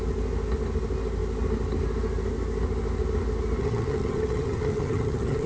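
Thojomech F12A CNC milling machine running, its spindle driving an end mill through an aluminium block: a steady low rumble with a constant hum.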